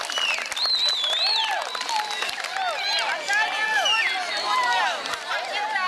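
Many children's voices talking and shouting over one another, high-pitched and overlapping, with no single clear speaker.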